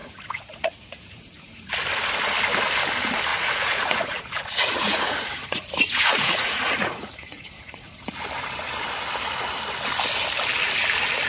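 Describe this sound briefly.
Water running from a garden hose into a swimming pool.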